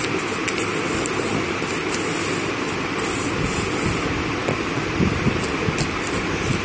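Steady background hiss, with scattered faint taps and rustles of paper being pressed down by hand.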